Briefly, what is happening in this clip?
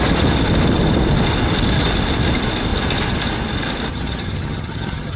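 Onboard sound of a Ninja kart running on a wet track.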